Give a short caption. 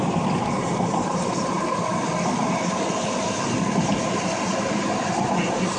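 Steady road and wind noise inside a car's cabin at highway speed, with a faint engine hum underneath.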